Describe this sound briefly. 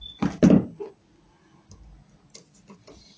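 Small clicks and scrapes of hand tools and bare copper wire as a ground wire is looped around a receptacle's green grounding screw.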